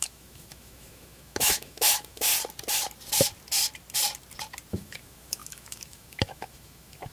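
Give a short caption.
A small plastic pump spray bottle of water misting into a plastic cup.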